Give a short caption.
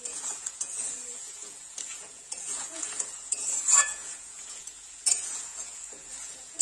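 A metal spatula scrapes and stirs crab and potato pieces in a kadai, in irregular strokes over sizzling oil and spices. This is the frying-down (kosha) stage of a crab and potato curry.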